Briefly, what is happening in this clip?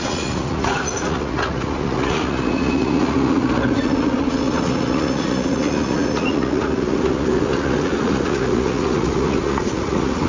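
Class 03 diesel shunter D2112 running as it hauls a train of empty wagons, with wheels clicking over the rail joints and high wheel squeal coming and going.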